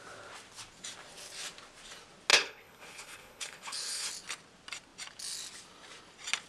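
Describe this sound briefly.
Clicks and rustling from hands handling fishing tackle.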